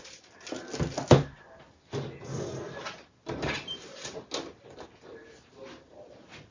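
Scattered handling noises: short rustles and knocks of things being moved about, with one sharp knock about a second in.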